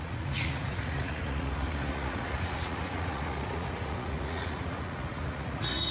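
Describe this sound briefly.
Street traffic noise: a steady low rumble of cars.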